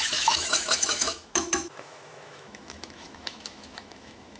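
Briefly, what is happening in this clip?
A wire whisk beating and scraping in a glass mixing bowl and in a steel saucepan in a series of separate bursts, as egg yolks, sugar and cornstarch are mixed and the thickened custard is stirred and whipped.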